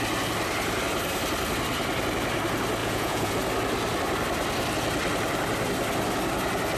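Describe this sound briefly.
UH-1J utility helicopter running steadily, its two-blade main rotor beating and its turbine engine droning without letup.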